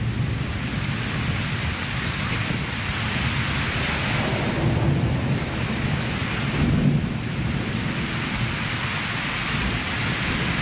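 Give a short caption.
Rain falling steadily in a storm, a dense even hiss.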